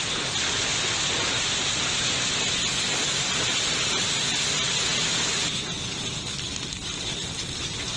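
LOX-propane liquid rocket engine firing, heard up close: a loud, steady rushing roar of the exhaust with scattered sharp ticks. About six seconds in, the roar turns a little duller and quieter.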